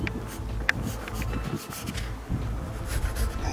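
Pencil scratching on sketchbook paper in short shading strokes, coming at irregular intervals.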